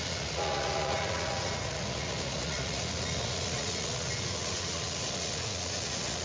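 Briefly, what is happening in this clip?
Diesel locomotive sound.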